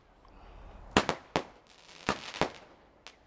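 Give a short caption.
'Astronomy' consumer firework cake firing: about fifteen sharp bangs from its shots bursting overhead, irregularly spaced, with hissing between some of them.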